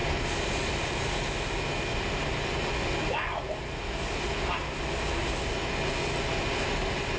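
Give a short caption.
Steady mechanical drone of boiler-room equipment running: a constant rumble with a few steady hum tones.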